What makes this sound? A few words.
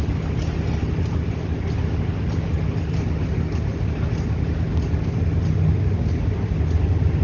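diesel train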